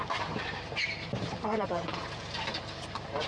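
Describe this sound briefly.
Mostly speech.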